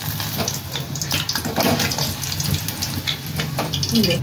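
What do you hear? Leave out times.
Pakoras deep-frying in a kadhai of hot oil with a steady sizzle. A wire-mesh strainer clinks and scrapes against the pan as the pakoras are scooped out and shaken to drain.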